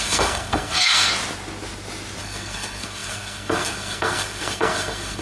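Cloth rubbing across a whiteboard as it is wiped clean. There are rubbing swishes, the loudest about half a second in, and a few short soft knocks later on.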